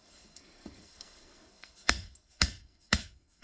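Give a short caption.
Hatchet splitting kindling.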